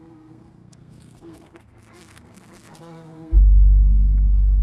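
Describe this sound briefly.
An insect buzzing faintly, its pitch wavering, in a quiet room.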